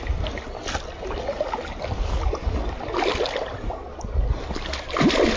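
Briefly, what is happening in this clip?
Stream water sloshing and splashing in irregular surges.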